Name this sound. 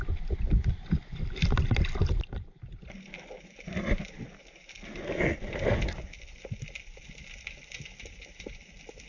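water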